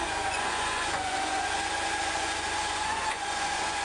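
Forklift truck running with a steady whine and low hum; the whine steps down in pitch about a second in as the hydraulic mast levers are worked.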